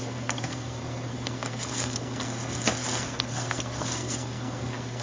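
Plastic blister-pack action figures and a cardboard shipping box rustling and clicking as the packages are lifted out and set down, with a sharper clack near the end.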